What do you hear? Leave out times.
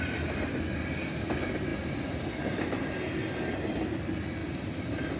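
Canadian Pacific double-stack intermodal train's loaded well cars rolling past.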